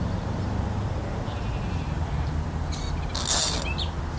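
A short, harsh animal call about three and a half seconds in, with a few fainter, higher chirps around it, over a low steady rumble.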